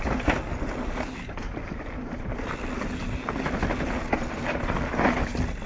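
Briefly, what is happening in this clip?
Mountain bike riding fast down a rough dirt trail: continuous rush of tyres and wind on the helmet camera, with frequent clattering knocks from the bike over roots and rocks.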